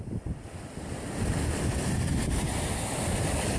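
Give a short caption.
Lake waves washing against the shore, with wind buffeting the phone's microphone.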